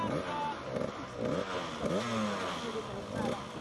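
Several small dirt-bike engines running, revved in repeated quick throttle blips so their pitch sweeps up and down, over a busy mix of engine noise.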